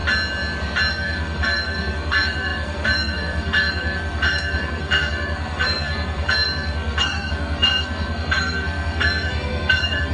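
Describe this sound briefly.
Siemens Charger diesel locomotive at a station.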